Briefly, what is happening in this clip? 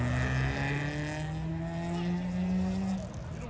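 Car engine held at high revs.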